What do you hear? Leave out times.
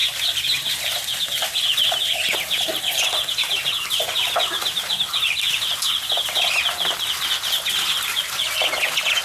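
A flock of Muscovy ducklings peeping continuously, many high, thin calls overlapping.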